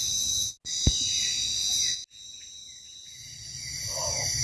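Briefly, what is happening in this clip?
Night insects in tropical forest, a steady high-pitched chorus of chirring.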